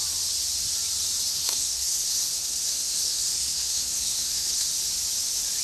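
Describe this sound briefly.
Steady, loud, sizzling chorus of cicadas in the trees.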